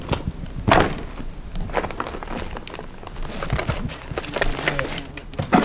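Footsteps crunching and crackling over rubble of broken tiles, plaster and boards, with a few sharper knocks, the loudest about half a second in and another near the end.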